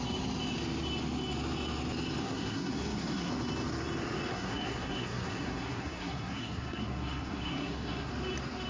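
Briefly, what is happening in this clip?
Truck engine running steadily.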